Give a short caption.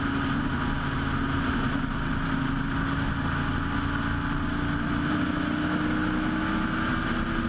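Turbocharged Suzuki Hayabusa four-cylinder engine of a Westfield Megabusa race car, heard from its open cockpit.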